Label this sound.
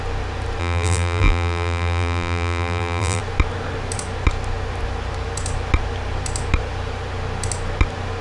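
computer mouse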